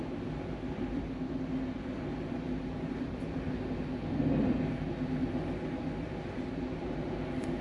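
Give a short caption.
Running noise inside a moving passenger train carriage.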